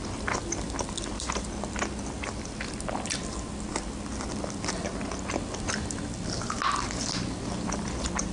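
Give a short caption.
Close mouth sounds of someone biting and chewing grilled shashlik meat held on the bone, with many scattered sharp clicks and crunches.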